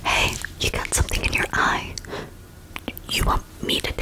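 A woman whispering close to a microphone, with sharp clicks scattered between the whispered words.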